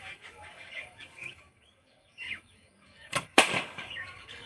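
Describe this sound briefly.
A bamboo bow shot.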